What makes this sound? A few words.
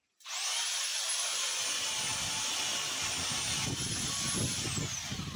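pole saw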